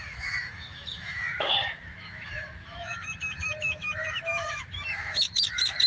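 Wild birds calling in dry scrub woodland: assorted short calls and a rapid twittering run, then a fast series of sharp, high, repeated notes, about four a second, near the end.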